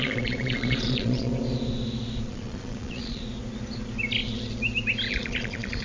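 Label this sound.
bird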